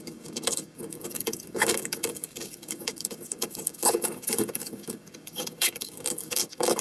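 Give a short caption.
Corrugated plastic (Coroplast) sheet being handled and folded on a fabric-covered bench.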